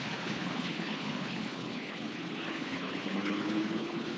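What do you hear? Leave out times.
Road traffic passing: steady engine and tyre noise, with engine tones slowly rising and falling in pitch.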